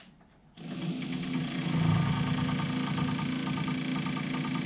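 Aiwa AD-WX929 twin cassette deck's tape mechanism running after power-on, starting about a second in: a steady motor hum with a rhythmic pulse, an ugly noise from the drive wheels turning with bits of the old, deteriorated rubber belts stuck on them.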